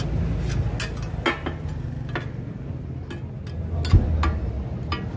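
Metal spatulas clacking and scraping on a steel tawa griddle as chicken in gravy is worked, with sharp irregular clacks over a steady low hum.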